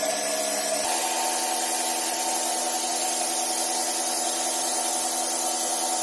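A small electric motor running steadily, with abrasive rubbing over it, like a power tool sanding or wire-brushing a part. About a second in, the tone jumps abruptly to a different steady pitch.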